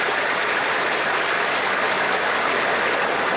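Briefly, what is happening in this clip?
Spring water flowing steadily from a holy well, an even, unbroken rush.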